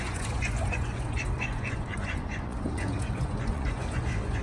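Ducks quacking on the water, a run of short repeated calls, over a steady low rumble.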